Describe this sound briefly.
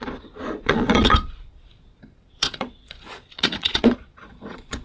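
A screwdriver scraping and clicking against the metal cutting plate of a meat grinder, working out sticky ground jelly-candy paste.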